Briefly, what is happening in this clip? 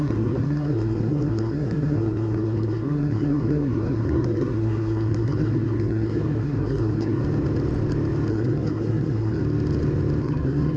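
Off-road vehicle's engine running steadily under way, a constant drone with no change in pitch.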